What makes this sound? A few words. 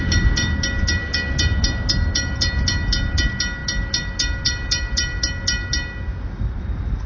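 crossing bell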